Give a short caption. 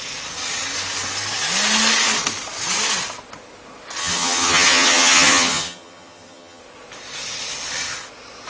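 Small electric motor of a model train locomotive whining in about eight bursts under PWM speed control, its pitch rising as it speeds up and falling as it slows, with a hiss from the running gear.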